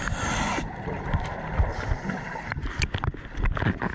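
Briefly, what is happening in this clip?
Scuba diver breathing through a regulator underwater.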